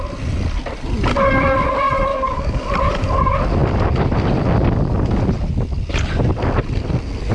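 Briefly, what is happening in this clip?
Mountain bike on a dirt trail.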